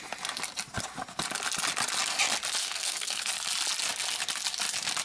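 Cardboard blind box being opened, with a few sharp clicks and taps of the flaps, then a foil bag crinkling steadily as it is opened and the vinyl mini figure unwrapped.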